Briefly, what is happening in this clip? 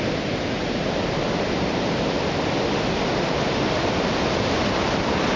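Heavy surf of 7 to 10 foot hurricane-driven waves breaking and washing in, heard as a continuous, even rush of noise that swells and eases slightly.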